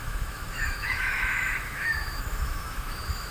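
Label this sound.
rooster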